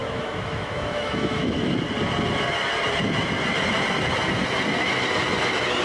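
Class 350 Desiro electric multiple unit approaching and running alongside the platform, its wheels rumbling on the rails and its motors humming. The sound grows steadily louder as the train nears.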